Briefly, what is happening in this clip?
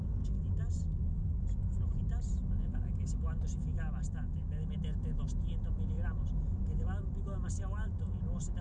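Steady low road and engine rumble inside a moving car's cabin, with a man talking over it.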